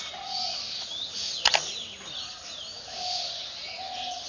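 Birds calling around a village pond: three short, steady low notes and scattered higher chirps. A sharp double knock sounds about 1.5 s in.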